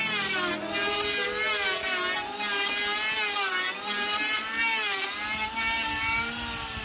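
Electric hand planer cutting a hardwood board in repeated short passes, its motor pitch dipping under load and recovering about once a second. Near the end the passes stop and the motor pitch begins to fall as it is released.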